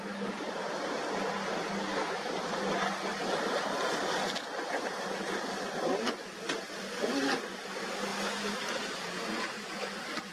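Motorboat engine drone over a steady rushing noise, with a few sharp clicks between about four and a half and seven and a half seconds in.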